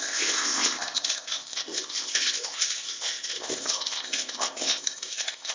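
Egg frying in a metal wok, sizzling steadily, while a spatula scrapes and taps against the pan as it spreads the egg out.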